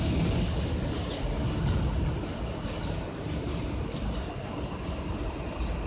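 R160A subway train running along the track, heard from inside the cab: a steady loud rumble with scattered clicks from the rails. A faint high whine comes in about halfway through.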